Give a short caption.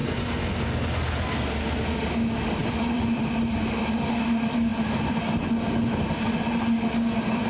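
Diesel freight locomotive running past under power.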